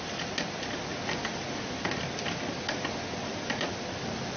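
Precision screwdriver's Phillips bit slipping in a screw whose cross recess is stripped: faint, irregular sharp clicks every half second or so, the loudest near the end. The bit does not catch the worn recess and spins in place instead of turning the screw.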